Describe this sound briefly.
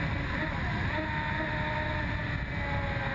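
2004 Yamaha YZF-R1's inline-four engine running hard at track speed, its pitch climbing, breaking off and sliding as the revs change, over heavy wind rush on the bike-mounted microphone.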